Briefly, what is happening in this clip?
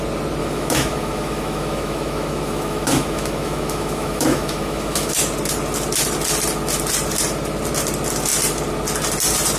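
3x3 speed cube being turned fast in a timed solve.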